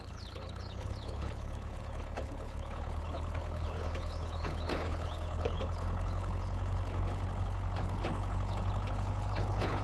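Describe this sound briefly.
Tractor engine running steadily with a low drone that slowly grows louder.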